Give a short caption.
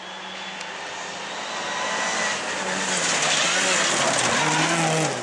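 Rally car engines at racing speed on a gravel stage.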